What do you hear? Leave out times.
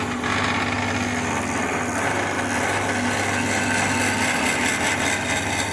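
Wood lathe running with a steady motor hum while a turning tool cuts and scrapes the spinning wood.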